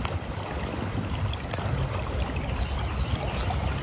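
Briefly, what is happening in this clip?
River current running steadily over rocks in a tailwater, a continuous rush of water with a low rumble underneath.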